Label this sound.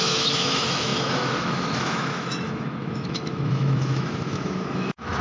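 angle grinder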